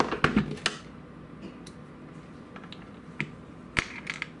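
Small screw and screwdriver clicking and clattering against the plastic hard-drive enclosure and the drive: a quick run of clicks in the first second, then a few single clicks, the loudest about four seconds in.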